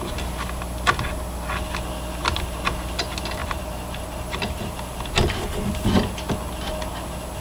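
A few light, scattered clicks and small handling taps over a faint steady hum.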